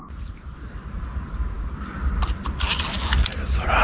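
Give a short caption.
A fish splashing at the water's surface near the kayak, muffled, over a thin steady tone.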